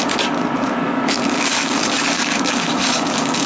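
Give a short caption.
Thin plastic wrapper crinkling and tearing as a plastic transfer pipette is unwrapped by gloved hands.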